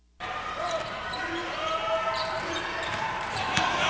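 Arena crowd murmuring during a basketball game, with a basketball bouncing on the hardwood floor and one sharp bounce just before the end. The sound cuts out completely for the first half second at an edit.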